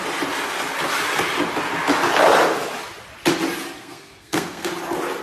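Muddy floodwater being pushed across a floor with a broom: a long swishing rush of water, loudest near the middle, then two sharper strokes that die away.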